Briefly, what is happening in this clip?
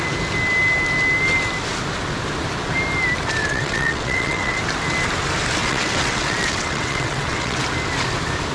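Steady rushing of a fast, swollen river running through rapids and around boulders.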